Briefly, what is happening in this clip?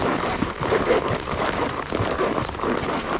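A ridden horse on the move: a continuous irregular patter of hoofbeats and rustling.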